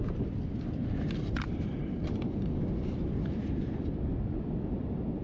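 Wind buffeting the microphone as a steady low rumble, with a few light clicks from a bicycle helmet's plastic strap buckle being handled.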